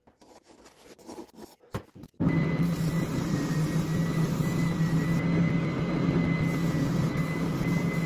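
Benchtop spindle sander running while a small rosewood guitar-bridge blank is pressed against its sanding drum: a steady motor hum with a constant high whine and the hiss of abrasive on wood. It starts abruptly about two seconds in, after a few faint scratches and clicks of a pointed hand tool picking at the wood, and cuts off at the very end.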